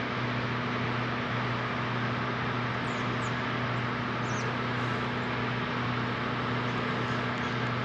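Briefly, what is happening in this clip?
A steady low machine hum, with an unchanging drone over a constant background rush.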